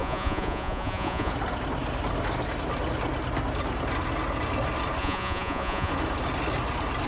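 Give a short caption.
John Deere 730 Diesel's two-cylinder diesel engine running steadily under load as it pulls a culti-mulcher.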